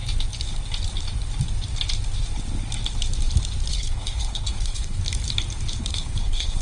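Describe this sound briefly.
Underwater ambience along a rocky reef: a dense, steady crackle of tiny clicks over a low rumble, heard through an action camera's waterproof housing.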